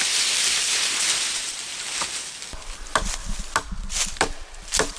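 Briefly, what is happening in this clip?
Wood being chopped by hand.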